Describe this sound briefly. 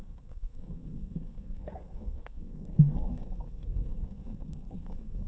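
Muffled underwater sound picked up by a submerged camera: a steady low rumble and swirl of moving water, with scattered small clicks and knocks throughout.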